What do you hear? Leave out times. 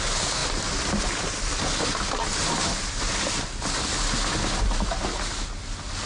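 Wind rumbling on the microphone, with plastic trash bags and rubbish rustling and crackling irregularly as a dumpster is searched by hand.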